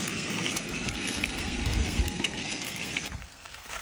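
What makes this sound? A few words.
frying oil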